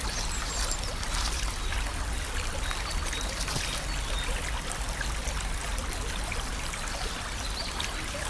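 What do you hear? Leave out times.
Steady outdoor ambience: an even rushing, trickling noise like running water over a deep rumble.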